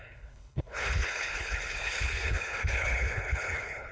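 A person's long breath out close to the microphone. It starts about a second in and runs for about three seconds as a steady hiss, with a few low bumps underneath.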